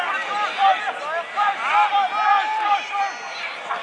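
Several men's voices shouting and calling over one another, the words not clear, as players and onlookers call during open play in a rugby league match.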